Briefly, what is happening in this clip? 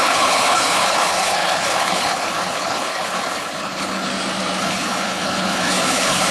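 Fendt tractor engines working on a maize silage clamp, rising and falling in pitch as the tractors push maize up the pile with a buckrake and roll it with a towed aerator. A thin high whine is heard mid-way, and there is one sharp knock late on.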